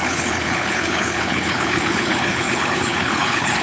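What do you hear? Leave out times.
Heavy diesel dump truck engines running steadily as a tipper with its bed raised unloads crushed stone, the engine note rising and falling a few times.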